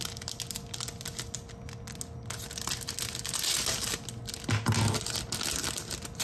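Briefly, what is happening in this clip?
Cardboard parcel and plastic sticker sleeves being handled and torn open.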